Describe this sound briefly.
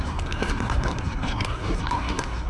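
Pickleball play: sharp pops of paddles hitting the plastic ball and the ball bouncing on the hard court, coming at an irregular pace throughout, over a steady low rumble.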